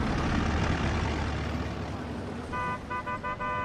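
Busy street traffic noise with a car horn honking several times in the last second or so: a few quick toots, the last one held longer.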